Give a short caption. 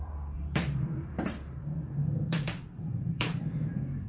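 Small electric motor of a self-rolling cat toy ball humming as it moves over a hardwood floor.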